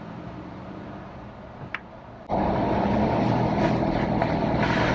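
A vehicle driving, heard from inside the cab: a low steady engine hum, then about two and a half seconds in the sound jumps abruptly to much louder hissing road noise on a wet road.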